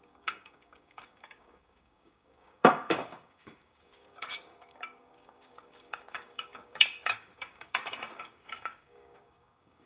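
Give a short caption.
Irregular metallic clanks, clinks and scrapes as a rusty old Wright screw hoist and its chain are worked on by hand.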